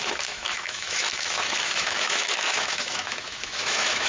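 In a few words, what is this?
paper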